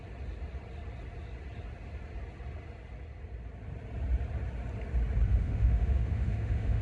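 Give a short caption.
Distant rumble of subway trains on the tracks.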